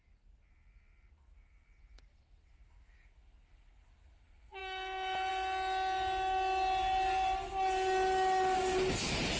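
Twin WAG7 electric locomotives at speed sound one long, steady horn blast at a single pitch, starting about halfway in and lasting about four seconds. Near the end it gives way to the loud rush of the locomotives' wheels on the rails as they pass close by.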